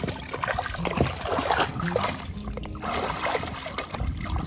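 Water splashing and sloshing in irregular bursts as corn cobs and vegetables are rinsed in a plastic basket dipped into a shallow river.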